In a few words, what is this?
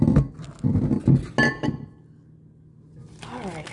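plastic bag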